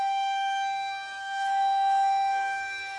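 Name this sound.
siren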